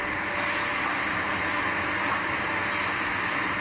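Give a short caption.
Canister vacuum cleaner running steadily: a constant rush of air under a high motor whine, its hose nozzle drawn over a dog's coat.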